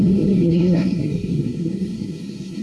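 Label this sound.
voice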